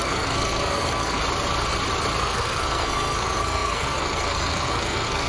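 2007 Honda Civic's 1.8-litre four-cylinder engine idling steadily, heard from beside the open engine bay.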